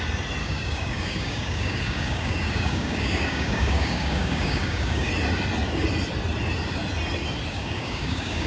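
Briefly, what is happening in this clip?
Florida East Coast Railway intermodal freight cars rolling past: a steady rumble of steel wheels on rail, with a faint high-pitched wheel squeal coming and going.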